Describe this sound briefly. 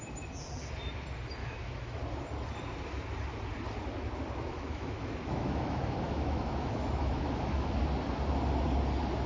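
A small creek flowing over stones.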